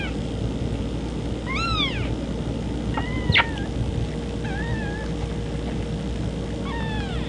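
Newborn kittens mewing: about five short, high, rising-and-falling cries a couple of seconds apart, with a light click about three and a half seconds in.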